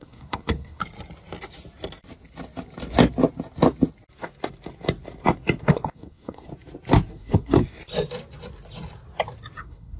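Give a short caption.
Scattered small clicks, taps and knocks of hands and a screwdriver working on a TV main circuit board: a plastic wire connector pulled out, mounting screws turned out, and the board shifted on its metal chassis.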